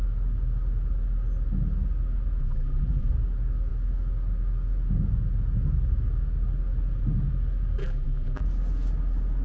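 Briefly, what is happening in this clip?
Steady low rumble of a passenger train running at speed, heard from inside the coach.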